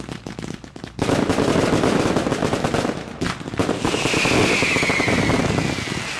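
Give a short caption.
Daytime fireworks firing in a dense barrage.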